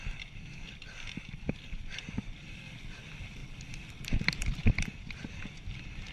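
Mountain bike rolling fast over a bumpy dirt forest trail: a steady rumble from the tyres and frame, with a cluster of sharp knocks and rattles from bumps about four to five seconds in.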